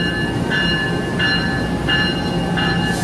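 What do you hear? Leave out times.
Standing NJ Transit electric train equipment humming in a station.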